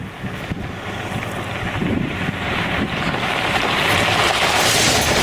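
Volkswagen Amarok pickup driving along a gravel track toward the camera and passing close by. Its engine and tyres on the loose stones grow steadily louder, with the loudest moment about five seconds in as it goes past.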